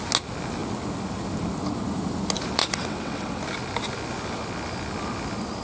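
Two sharp clicks about two and a half seconds apart, with a couple of faint ticks later, as flakes pop off the edge of a flint drill bit under a hand-held pressure flaker.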